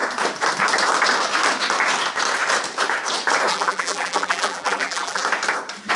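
Audience applauding: many hands clapping at once in a dense, even spatter.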